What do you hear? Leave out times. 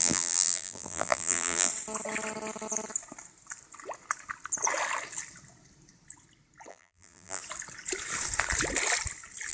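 Water splashing in about five short bursts as a hooked carp thrashes at the surface beside a landing net.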